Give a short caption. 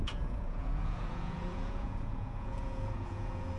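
Hammer blows on metal, a dozen or so sharp knocks in quick succession, over a combine engine running steadily.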